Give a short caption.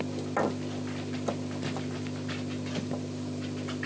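A steady low hum runs throughout, with an irregular scatter of sharp clicks and taps over it.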